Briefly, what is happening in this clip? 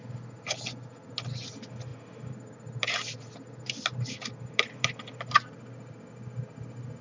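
Small plastic spoon scraping and tapping in a plastic candy tray while stirring stiffened chocolate sauce: irregular short scratches and clicks.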